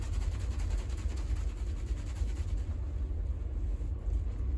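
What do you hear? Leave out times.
A hairdresser's fingers vigorously scrubbing a heavily lathered scalp and hair: a continuous wet rubbing of shampoo foam over a steady low rumble.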